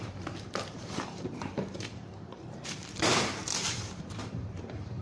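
Clear plastic wrapping crinkling and cardboard rustling as a phone box is pulled out of its cardboard shipping carton and unwrapped, with one louder crinkle a little past halfway.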